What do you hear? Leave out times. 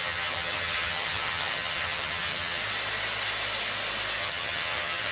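Factory machinery of a nail polish filling line running: a steady low hum with an even hiss over it.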